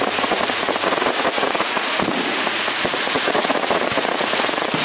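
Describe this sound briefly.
Aerial fireworks display: a dense, continuous barrage of shell bursts and crackling.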